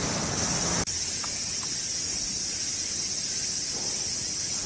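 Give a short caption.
High-pitched buzzing of summer insects, steady throughout.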